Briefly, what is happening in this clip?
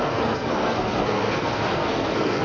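Inclined cleated belt conveyor running, a loud, steady mechanical noise with no pauses.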